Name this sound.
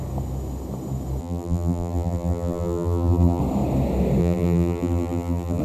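car engine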